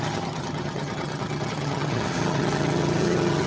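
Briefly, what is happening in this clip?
Car engine revving under acceleration. It cuts in abruptly, runs steadily.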